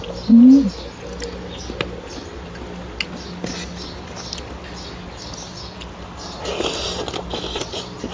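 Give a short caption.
Close-up chewing and mouth sounds of a person eating, with small clicks and smacks throughout.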